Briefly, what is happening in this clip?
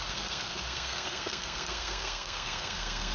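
Steady rain falling as a dense, even hiss, with scattered sharper drop ticks.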